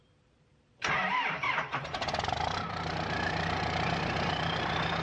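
A short beep, then about a second and a half in the John Deere tractor's diesel engine cranks briefly, starts, and settles into a steady idle with a whine rising in pitch over the next few seconds. This is a cold start in deep cold, the engine pre-warmed by its block heater.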